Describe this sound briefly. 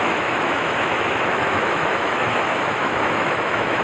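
Mountain stream rushing over rocks and small cascades: a steady, even rush of water.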